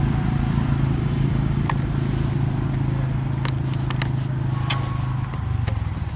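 A low, steady engine hum that drops lower a little before the end, with a few sharp clicks over it.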